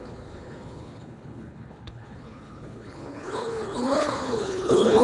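Traxxas XRT RC monster truck's 1100kv brushless motor and drivetrain whining under throttle, its pitch rising and falling as the throttle is worked. Faint at first, it grows much louder over the last two seconds.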